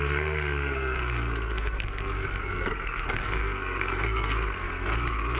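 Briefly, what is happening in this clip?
Motocross bike engine heard onboard, its pitch rising and falling over and over as the throttle is worked on the track.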